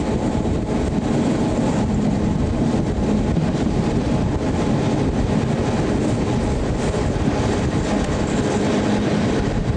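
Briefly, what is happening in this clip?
Historic passenger train running along the line: a steady rumble of wheels on rails and running gear, with a low hum and faint scattered rail clicks.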